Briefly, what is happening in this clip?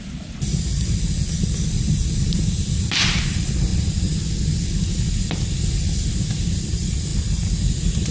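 A steady low rumble with a hiss over it, broken by three sharp snaps, the first the loudest. Later the rumble drops away and a run of light, irregular crackling clicks follows.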